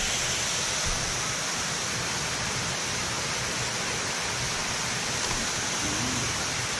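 Steady rushing of flowing river water, with an uneven low rumble underneath.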